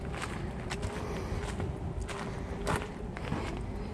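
Footsteps of a person walking on sandy dirt ground, faint and unevenly spaced, with a faint steady hum behind them.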